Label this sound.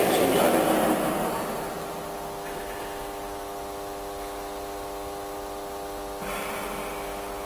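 hum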